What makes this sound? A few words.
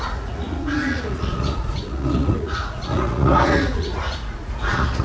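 dove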